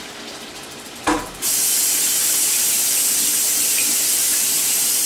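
Kitchen sink tap running at full flow: a knock as it is turned on about a second in, then a steady gush of water that stops suddenly near the end.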